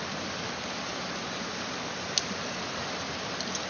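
Shallow river rushing over rocks in small rapids: a steady hiss of running water. A sharp click stands out about two and a half seconds in, with two fainter ticks just over a second later.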